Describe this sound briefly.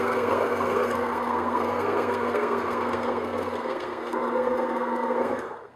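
Electric stand mixer's motor running steadily on low speed, its flat beater working a thick chocolate cake batter paste in a glass bowl.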